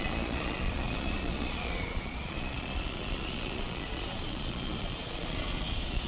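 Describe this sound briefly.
R68 subway train running over elevated steel track and moving away, its wheels squealing in several high, wavering tones.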